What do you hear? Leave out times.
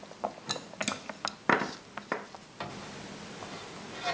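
Water boiling in a saucepan with lasagna sheets, bubbles popping in quick irregular clicks.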